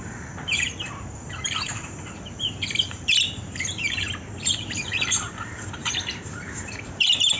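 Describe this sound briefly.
Pet budgerigars chirping and chattering: short, sharp, high chirps and squawks at irregular intervals, a few of them clustered and louder than the rest.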